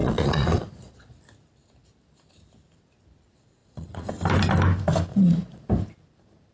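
Hard brown pieces being picked up, knocked together and set down on a ceramic plate: two bursts of clicking and scraping, a short one at the start and a longer one a little past the middle.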